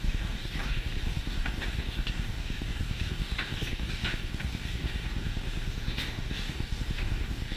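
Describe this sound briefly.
Steady low rumble of commercial kitchen equipment, under scattered light taps and rustles as carrot strips and green beans are handled on a plate.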